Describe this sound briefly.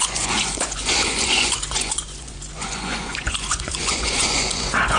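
Close-miked mouth sounds of biting, licking and chewing a giant gummy candy: wet smacks, clicks and sticky tearing, irregular throughout.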